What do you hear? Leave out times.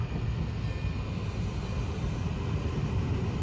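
Fiat ALn 668 diesel railcar approaching and running past close by.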